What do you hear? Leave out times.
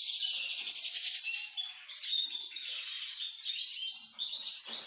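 Caged finches singing: a fast, unbroken twittering of high chirps and trills.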